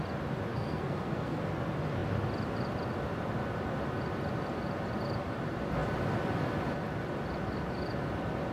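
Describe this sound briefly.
45-ton electric locomotive moving slowly away with its five Koki 200 container wagons: a steady rumble of motors and wheels on rail. Faint, irregular high-pitched chirps run over it.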